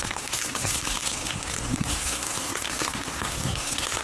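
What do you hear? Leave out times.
Sausages, potatoes and asparagus frying in a cast iron pan over a crackling campfire: a steady sizzle with scattered sharp pops.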